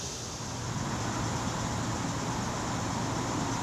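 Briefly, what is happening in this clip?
Steady road traffic noise.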